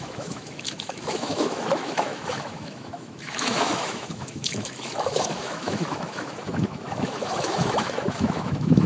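Kayak paddle dipping and pulling through river water in uneven strokes, with splashing and dripping, and some wind on the microphone.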